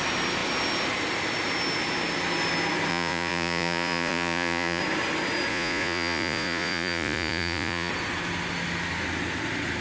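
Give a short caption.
Cut-off saw for roller-shutter boxes running, its blade sawing into a thin painted sheet-metal box profile.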